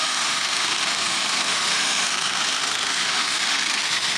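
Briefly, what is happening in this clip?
Homemade 18 hp four-wheel-drive tractor's engine running steadily under load while it drives and works its hydraulic front-end loader.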